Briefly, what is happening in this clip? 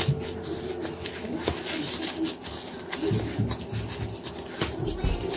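Plastic wrap crinkling and rustling as hands press it down and fold it over rice packed into an empty Spam can used as a musubi mold, with a low wavering pitched sound underneath.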